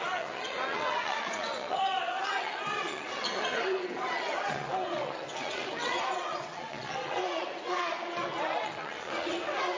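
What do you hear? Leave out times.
A basketball bouncing on a hardwood gym floor during play, with many clicks and knocks, under steady crowd voices and shouts.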